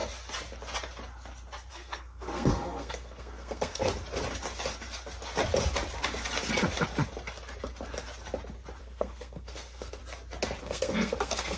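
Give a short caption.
A Miniature Schnauzer and his seven-week-old puppies playing: scattered paw scrabbling and pattering on a vinyl floor covering, with a few short dog vocal sounds.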